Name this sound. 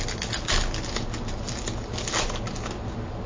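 card pack wrapper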